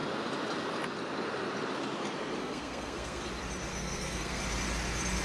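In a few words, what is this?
rushing water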